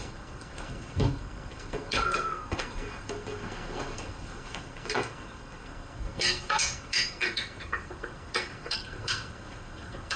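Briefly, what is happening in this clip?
Metal parts of a Crest ceiling fan clinking and knocking as they are handled by hand: an irregular scatter of sharp clicks and clanks.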